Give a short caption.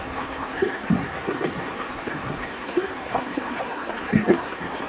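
Shallow mountain stream running over rocks in small cascades: a steady rush of water with many small, irregular splashes.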